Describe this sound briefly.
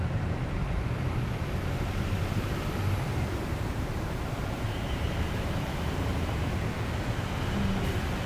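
Semi-trucks and cars driving through floodwater on a freeway: a steady rush of tyres throwing spray, with the engines of passing vehicles, swelling and easing as each one goes by.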